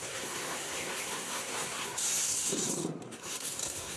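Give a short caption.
Garden hose spray nozzle jetting water into and over a metal engine oil pan, rinsing metal shavings out of it: a steady hissing spray with several louder bursts of splashing.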